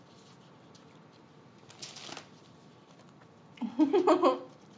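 Low handling noise from eating with the hands, with a brief crinkling rustle about two seconds in, then a short burst of voice near the end.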